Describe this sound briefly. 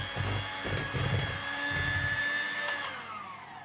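Electric hand mixer running steadily, its beaters whipping cake batter in a plastic bowl.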